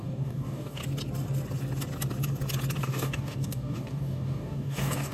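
Steady low hum in a shop, with light crinkles and taps of plastic snack wrappers being picked up and put back on a shelf; a louder wrapper crinkle about four and a half seconds in.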